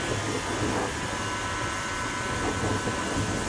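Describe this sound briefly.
Pressure washer jet spraying water against a tractor's wheels and chassis.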